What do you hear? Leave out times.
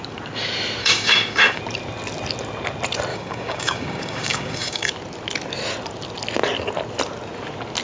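Eating by hand: fingers mixing rice into chicken curry gravy, and chewing.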